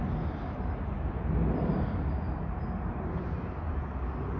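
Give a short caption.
Low, steady rumble of a distant approaching locomotive transfer train, slowly growing louder.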